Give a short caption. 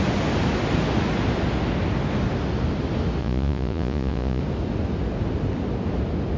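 Heavy water pouring down a concrete dam spillway into the gorge below.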